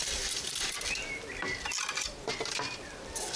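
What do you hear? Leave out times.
Dry elder sticks being handled and shifted on a wooden bench: rustling, scraping and light wooden knocks.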